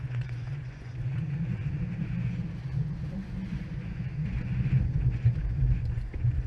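Steady wind rumble buffeting the action camera's microphone, over the rush of ocean surf washing up the beach; a little louder about five seconds in.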